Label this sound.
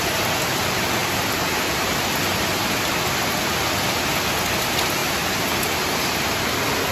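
rain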